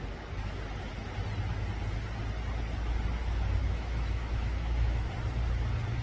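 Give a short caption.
Shallow stream rushing over rocks and small cascades, a steady hiss of water.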